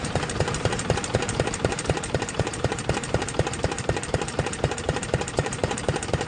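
Early-type Yanmar K4 single-cylinder diesel stationary engine running, with an even beat of sharp firing knocks at a very steady speed.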